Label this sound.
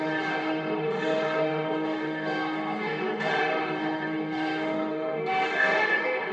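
church bell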